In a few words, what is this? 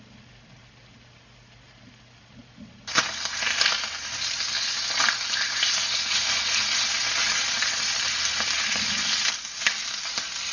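frying pan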